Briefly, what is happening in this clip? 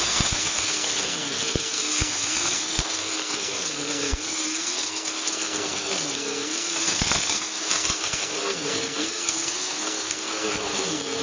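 Upright vacuum cleaner running over carpet, sucking up scattered dry granular debris with a crackling crunch as the particles rattle up into the machine. The motor hum wavers in pitch as the head is pushed back and forth.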